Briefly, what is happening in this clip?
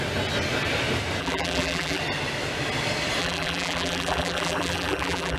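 Double-stack intermodal container cars of a CSX freight train rolling past, a loud steady rumble with the clickety-clack of steel wheels on the rails.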